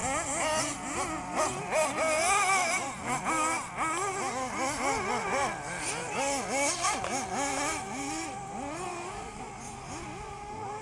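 Several 1/8-scale off-road RC buggies' small nitro engines racing, their pitch swooping up and down quickly as they rev and back off through the track, overlapping one another. The sound grows fainter in the last few seconds.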